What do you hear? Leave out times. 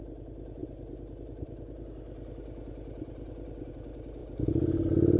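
Honda NC700's parallel-twin engine idling quietly.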